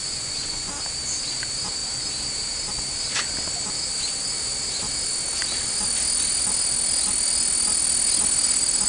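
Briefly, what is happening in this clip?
Crickets and other insects trilling in a steady, high-pitched chorus.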